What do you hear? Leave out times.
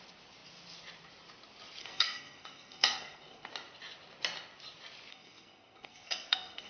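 Wooden off-cut pieces knocking and clacking against each other and their dowels as they are fitted together by hand.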